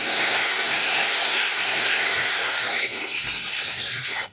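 Aerosol duster can spraying through its straw nozzle in one long, loud hiss, chilling a microcontroller board's temperature sensor. The hiss stops abruptly near the end.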